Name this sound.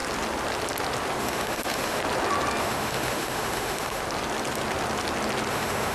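ambient noise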